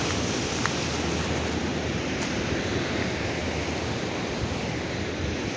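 Choppy sea surf washing against the rocks below in a steady rush, mixed with wind blowing across the microphone.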